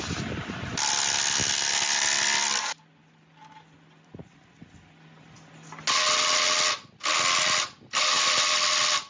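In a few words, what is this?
impact wrench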